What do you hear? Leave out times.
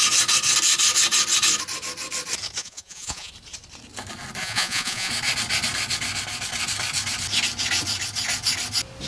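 Hand abrading of a steel knife blade: stretches of rasping, rubbing strokes with scattered knocks and handling clicks between them.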